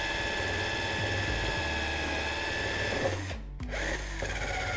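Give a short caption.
Cordless drill spinning a non-woven abrasive buffing pad against the miter saw's metal bed, which is wet with rust remover: a steady motor whine with the scrub of the pad.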